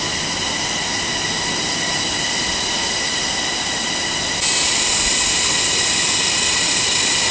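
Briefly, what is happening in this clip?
Steady high-pitched insect chorus in the forest, a dense shrill drone.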